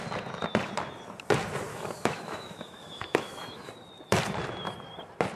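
Aerial fireworks shells bursting overhead: a sharp bang every half second to a second, each trailing off briefly, with faint falling whistles between the bangs.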